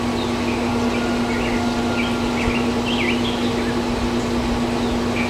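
Brewing pump running with a steady hum while it purges sanitizer from the line ahead of the wort, with a few faint high chirps over it.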